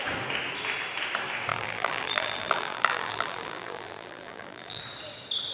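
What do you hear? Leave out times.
Table tennis balls clicking off bats and tables at several matches at once, an irregular, overlapping patter of sharp ticks that echoes in a large hall. Voices and chatter run underneath.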